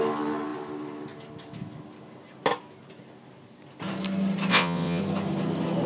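A few sharp metal clinks and clanks, one a little before halfway and the loudest about three-quarters through, from a steel mesh sheet and tools being handled on a metal worktable. A steady low hum comes in partway through.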